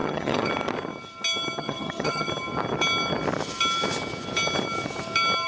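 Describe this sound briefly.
Replica Union Pacific No. 119 coal-burning 4-4-0 steam locomotive pulling away slowly.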